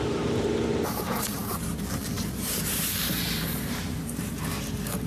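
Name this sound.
car engine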